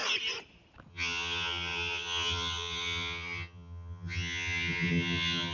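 Warthog squealing in distress while a leopard pins it down: a short squeal, then two long, high, wavering screams of about two and a half seconds each, broken by a brief pause.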